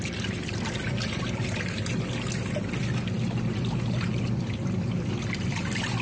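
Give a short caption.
Twin-tub washing machine on its wash cycle: the pulsator motor hums while churning T-shirts in soapy water, with sloshing and splashing.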